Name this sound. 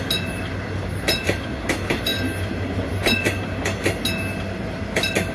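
train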